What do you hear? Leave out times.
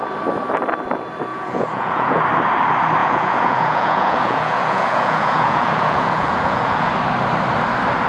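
Jet airliner engine noise.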